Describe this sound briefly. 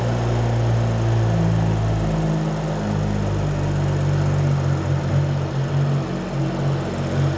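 BMW N55 turbocharged inline-six in a 2011 535i, straight-piped, idling steadily just after starting, now running smoothly with correct VANOS solenoids fitted: the misfire is gone.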